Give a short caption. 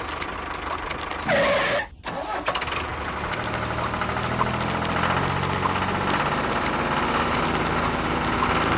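Tractor engine running steadily as the model tractor drives through mud.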